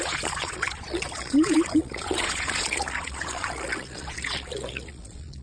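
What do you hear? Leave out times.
Shallow river water trickling and sloshing, with small splashes and clicks from movement in the water.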